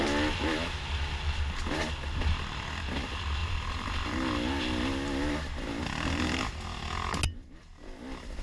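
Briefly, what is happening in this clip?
Off-road dirt bike engine revving up and down over and over as the bike is ridden hard along rough trail, over a constant low rumble.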